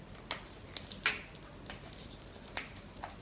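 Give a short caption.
Paintbrush handles clicking and rattling against each other on a cloth rag as a hand sorts through a bunch of brushes, with light rustles of the rag; a few faint, scattered clicks in a quiet room.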